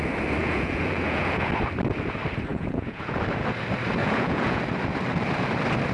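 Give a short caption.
Wind rushing over the microphone of a camera on a moving road bicycle, a steady noisy rush.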